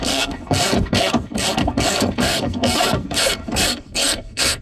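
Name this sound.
socket ratchet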